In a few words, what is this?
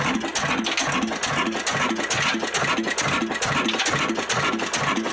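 diesel engine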